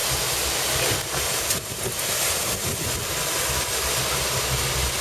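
Wind on the microphone and water rushing in the wake of a moving boat, over the low steady hum of its Suzuki 150 outboard motors.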